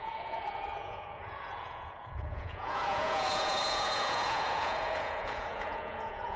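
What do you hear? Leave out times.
Handball match play in an echoing sports hall: the ball bouncing on the court while players and spectators shout.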